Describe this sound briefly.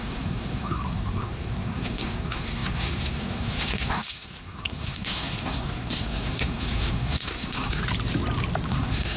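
Wood fire crackling, with sharp, irregular pops and snaps from the burning logs over a steady low rumble.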